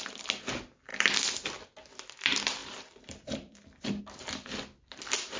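Crunchy slime being kneaded, folded and pressed by hand, making about eight short crunches with brief pauses between them.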